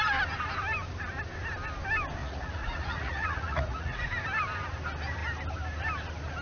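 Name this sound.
goose flock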